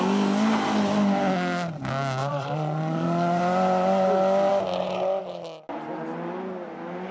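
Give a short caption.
Rally cars' engines revving hard, pitch climbing and dropping back again and again as the drivers accelerate, lift and change gear. The sound comes from several different cars in turn, with abrupt cuts between them.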